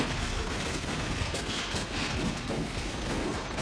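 Many guns firing at once in a dense, unbroken barrage of shots, starting suddenly.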